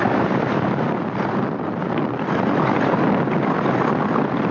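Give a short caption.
Bass Cat Eyra bass boat running across open water: a steady rush of wind on the microphone mixed with hull and water noise.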